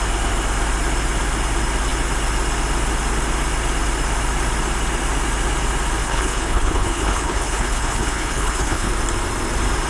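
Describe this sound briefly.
Honda J-series V6 idling steadily with the hood open.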